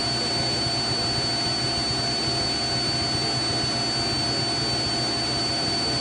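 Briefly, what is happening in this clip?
Turbocharged six-cylinder Lycoming 540 engine and propeller of a Cessna T182T Skylane heard inside the cabin, a loud steady drone at cruise power, with a steady high-pitched tone over it.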